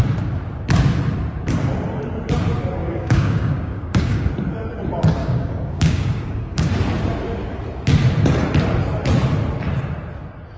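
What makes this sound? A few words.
basketball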